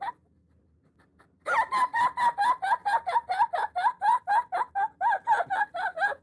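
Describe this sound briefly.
A woman's high-pitched puppy-like laugh.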